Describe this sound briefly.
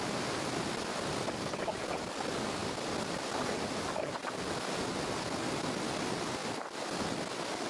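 River water rushing over rapids, a steady churning roar of whitewater.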